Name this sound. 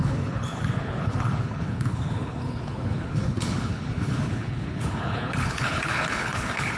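basketball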